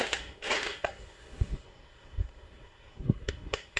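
Hands handling plastic toys: two short crinkling rustles at the start, soft bumps against the cloth-covered surface, then three quick sharp clicks near the end as the toy smartwatch is picked up.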